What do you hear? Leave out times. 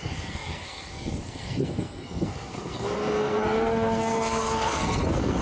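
Propeller and electric motor of a radio-controlled Extra 300 aerobatic model plane in flight: a 22x10 prop on an XPWR 40cc electric motor whirring in the air.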